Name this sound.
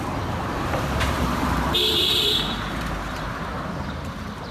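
car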